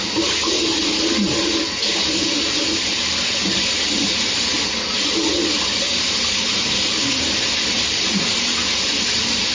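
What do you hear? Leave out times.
Water splashing in a bathroom sink.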